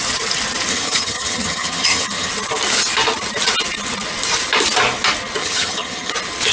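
Fried fish pieces sizzling in thick Manchurian sauce in a non-stick pan, stirred and tossed with a spatula that knocks and scrapes against the pan a few times, loudest about four and a half seconds in.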